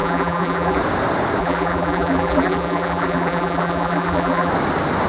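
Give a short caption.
Steady background street and traffic noise at a level crossing.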